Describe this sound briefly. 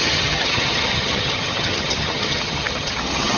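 Steady rain falling on a wet street, an even hiss with scattered drips.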